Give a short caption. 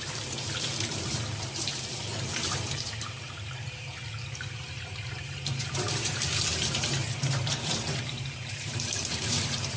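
Water running from a tap during a chimpanzee's bath, with irregular splashes throughout.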